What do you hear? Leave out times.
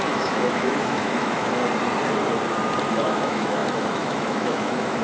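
Steady high-pitched chirring of crickets.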